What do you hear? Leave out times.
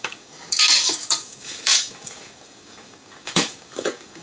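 Kitchen handling sounds.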